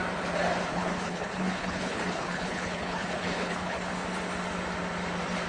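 Honda Click 125i scooter's single-cylinder engine idling steadily, a constant hum with a fast, even pulse.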